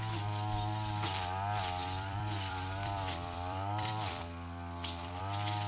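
Petrol brush cutter engine running under load as it cuts through scrub, its pitch sagging and recovering again and again as the blade bites into the growth. A little past halfway the revs drop briefly, then climb again.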